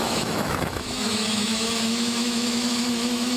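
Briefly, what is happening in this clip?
V-tail quadcopter's electric motors and propellers humming steadily, heard from the onboard camera.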